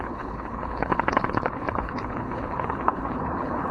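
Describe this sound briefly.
Riding noise from a camera on a moving bicycle: a steady rush of tyre and road noise with frequent irregular light clicks and rattles.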